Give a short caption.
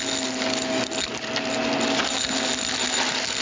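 Shark bagless upright vacuum cleaner running on carpet. Its motor gives a steady hum under a dense, crunchy crackle and rattle of small debris being sucked up through the nozzle.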